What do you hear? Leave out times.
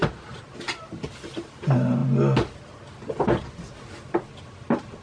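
Books being handled on a desk.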